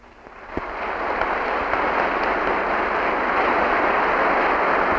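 Audience applauding, swelling in about a second after a brief hush and then holding steady.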